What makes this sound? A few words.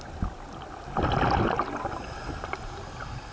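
scuba bubbles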